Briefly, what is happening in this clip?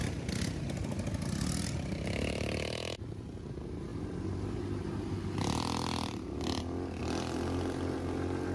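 ATV (quad bike) engines running and revving, with a rough, noisy rattle.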